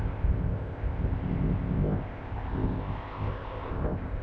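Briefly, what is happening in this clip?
Steady rumbling noise of a scooter ride on town roads: wind on the microphone and the wheels rolling on asphalt.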